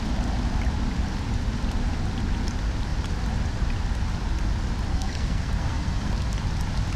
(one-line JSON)
{"date": "2021-08-30 18:14:00", "description": "18:14 Berlin, Alt-Friedrichsfelde, Dreiecksee - train junction, pond ambience", "latitude": "52.51", "longitude": "13.54", "altitude": "45", "timezone": "Europe/Berlin"}